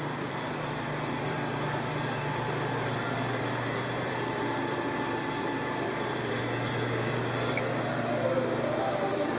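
Steady low machine hum, like a fan or air handler running, with a sharp click right at the start.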